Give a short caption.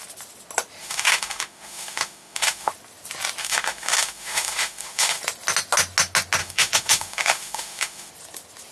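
Large block of dry chalk being crumbled and broken by a gloved hand: crackling, crunching runs of quick sharp clicks, with single pieces snapping off in between.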